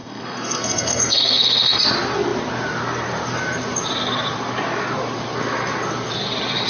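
A bird calling three times, each call a quick run of three short high descending notes followed by a fast buzzy trill; the first call is the loudest.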